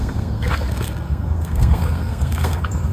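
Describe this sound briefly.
Water sloshing around plastic kayaks over a steady low rumble, with scattered small knocks and clicks and faint, indistinct voices.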